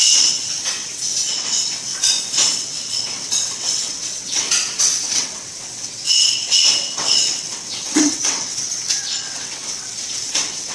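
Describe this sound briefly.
Pork ribs sizzling on a wire grill grate over charcoal.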